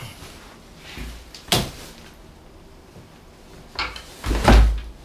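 Handling knocks and thumps from a loaded hiking backpack being moved and set down on a tiled floor. There is a sharp knock about one and a half seconds in, and the heaviest, deepest thump comes near the end.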